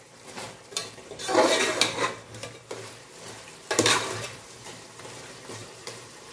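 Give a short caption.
Aluminium pot lid lifted off with a clank.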